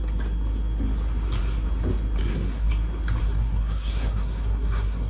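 Eating sounds: hands mixing rice and meat on brass plates, with soft scattered clicks and chewing, over a steady low hum.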